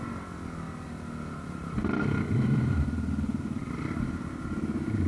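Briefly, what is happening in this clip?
Off-road dirt bike engines running at a low idle.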